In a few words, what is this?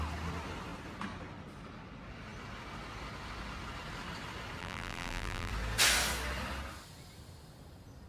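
siren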